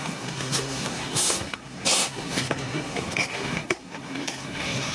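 Close-miked biting and chewing of a flaky cream-filled horn pastry: wet, smacking mouth sounds with small crackles and two louder crunchy bites about a second and a half and two seconds in.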